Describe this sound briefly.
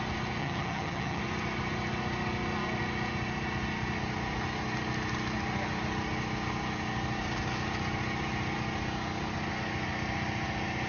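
Small engine running steadily at a constant speed, an even hum with no change in pitch.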